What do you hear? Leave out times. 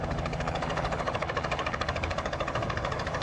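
Low-flying helicopter: its rotor beats in rapid, even pulses over a steady engine drone.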